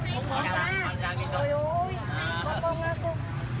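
People talking, with a steady low rumble of street traffic underneath.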